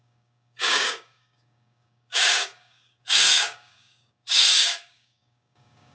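Four short, loud puffs of breath blown into a small blower fan held close to the mouth, about a second or so apart.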